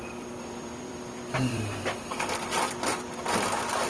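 Small metal parts of a Walbro carburetor being handled and set down on a cloth-covered work table: a sharp click at the start, then from about halfway on a run of light clicks and rustling.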